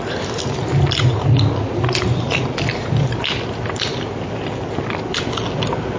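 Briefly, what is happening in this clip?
Close-up eating sounds of a person eating rice and chicken curry by hand: wet chewing and mouth clicks, with fingers mixing rice on a steel plate. Many small sharp clicks throughout.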